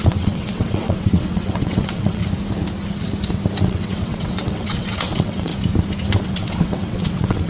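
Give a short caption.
Wood campfire crackling: irregular sharp pops and snaps, a few louder than the rest, over a low steady hum.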